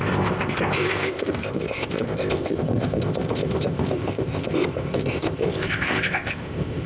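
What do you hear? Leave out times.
Tata Hitachi EX200LC hydraulic excavator's diesel engine running steadily under work, with irregular clattering from the machine and the earth it is moving.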